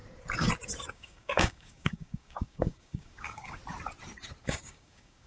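Nearly quiet, with a few faint scattered clicks and soft rustles of tarot cards being handled.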